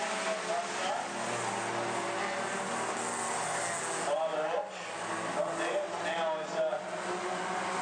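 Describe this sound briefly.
Several junior sedan race cars' engines running hard on a dirt oval, the pitch of the engines rising and falling as the cars lap.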